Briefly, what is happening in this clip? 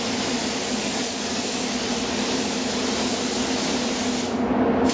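Devilbiss GTi gravity-feed paint spray gun hissing steadily as it sprays solvent metallic basecoat onto a car panel.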